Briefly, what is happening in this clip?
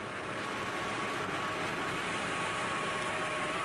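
MAN web offset rotary printing press running.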